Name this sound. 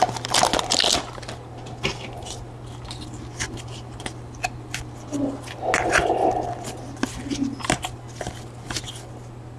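foil wrapper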